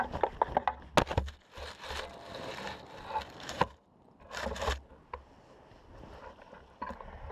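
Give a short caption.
A paraglider pilot's harness, lines and metal carabiners handled right by the action camera after landing: irregular knocks, clicks and scrapes with several longer rustling bursts.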